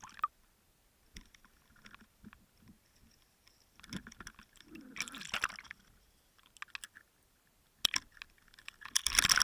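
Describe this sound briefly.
Water splashing and sloshing at the surface against an underwater camera housing, heard as bursts of crackly clicking and gurgling with quieter gaps between.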